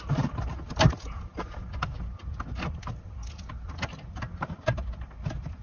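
Plastic wiring-harness connectors clicking and rattling as they are worked loose, latch by latch, from the back of a factory car radio: a string of small irregular clicks with a sharper knock about a second in.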